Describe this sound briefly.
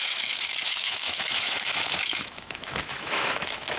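Packaging being crinkled and rustled by hand in irregular bursts, with a few light clinks.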